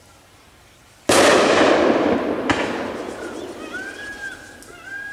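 Firecrackers exploding, set off to turn a wild elephant standing in a lake: a loud bang about one and a half seconds in and a smaller one about a second later, each with a long echoing tail.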